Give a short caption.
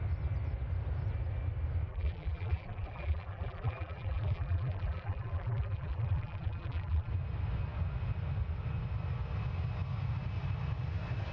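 Boeing 767-300 twin jet engines at takeoff power as the airliner rolls down the runway toward the microphone: a steady high fan whine over a deep rumble.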